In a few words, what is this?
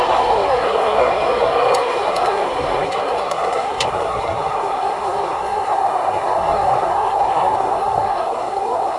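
level crossing bell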